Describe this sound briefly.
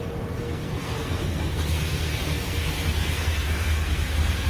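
Automatic tunnel car wash heard from inside the car: water spray and foam pouring over the body and glass over a steady low rumble, with a faint hum.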